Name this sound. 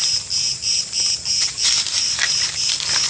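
insect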